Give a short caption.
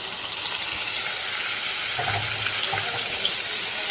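Sliced onions sizzling in hot oil in a steel pan.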